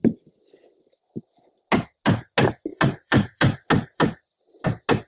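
Hammer blows driving birch bark canoe ribs into place with a block set against the rib. A single blow, then after a pause a steady run of about eight strikes, roughly three a second, and a few more near the end.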